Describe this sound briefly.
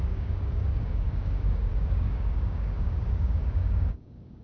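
City road-traffic ambience: a steady low rumble of passing cars.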